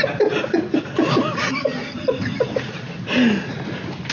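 A man laughing in short, stifled bursts, with a louder burst near the end.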